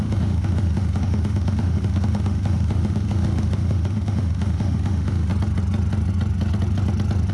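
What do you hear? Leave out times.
Drag-race motorcycle's single-cylinder engine idling steadily through its open racing exhaust while the carburettor's air screw is being set.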